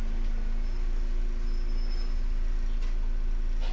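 MAN Lion's City city bus engine running steadily at low revs, heard from the driver's cab as a deep rumble with a steady hum. There is a faint knock near the end.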